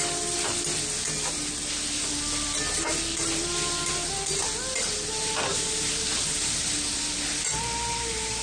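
Sliced onions frying in hot mustard oil in a metal kadai, sizzling steadily. A flat metal spatula stirs them, with repeated short scrapes and clinks against the pan. The onions are at the stage of being fried golden.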